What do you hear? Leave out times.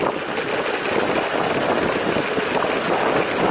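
Wind rushing over the microphone and tyre noise from a mountain bike descending fast on asphalt.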